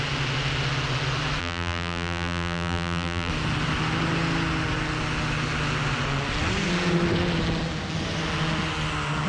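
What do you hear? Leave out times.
Electric motors and propellers of a DJI S900 hexacopter running in flight, a steady hum.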